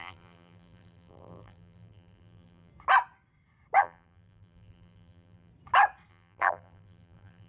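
Small Pomeranian growling softly a few times, then barking four sharp barks in two quick pairs, the pairs about two seconds apart.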